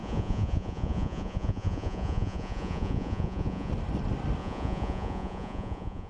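Wind buffeting the camera microphone at downhill longboarding speed, a gusty low rumble that fades out near the end.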